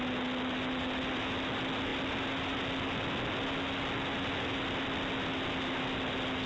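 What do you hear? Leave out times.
Parkzone T-28 Trojan RC plane's brushless electric motor and propeller in flight, a steady whine over heavy rushing airflow noise. It is loud and overdriven on the onboard camera's microphone.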